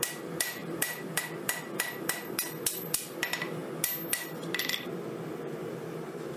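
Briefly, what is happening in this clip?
Hand hammer forging a red-hot steel knife blade on a Vevor 132-pound anvil.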